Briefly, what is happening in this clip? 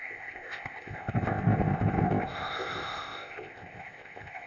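A scuba diver breathing through a regulator, heard underwater.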